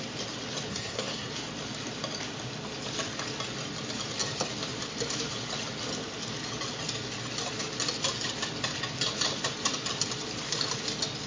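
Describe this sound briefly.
Wire whisk beating a liquid in a ceramic bowl: a fast, steady run of clicks as the wires strike the bowl.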